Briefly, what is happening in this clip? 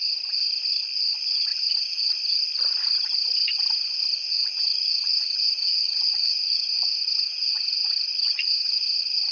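Night chorus of insects, a steady high pulsing trill.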